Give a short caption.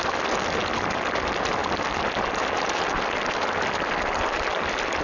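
Spicy braised chicken stew boiling hard in a wide cauldron-lid pan: a steady, dense bubbling and sizzling crackle.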